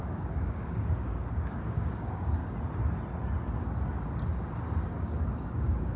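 Steady outdoor background noise, a low rumble with a lighter hiss above it, with no distinct events.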